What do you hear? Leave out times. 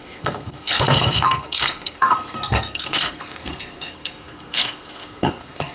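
Hard parts of a dismantled projection CRT clinking and knocking as they are handled: glass and metal pieces tapping against each other and the desk.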